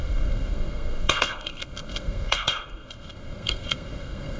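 Shotgun blasts: four shots in two quick pairs, about a second apart. Fainter sharp clicks follow.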